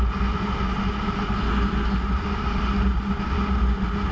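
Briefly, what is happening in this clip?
2006 Yamaha YZF-R1's inline-four engine, fitted with a Yoshimura titanium exhaust, running at a steady speed under cruise, with no rise or fall in pitch. A low wind rumble sits underneath.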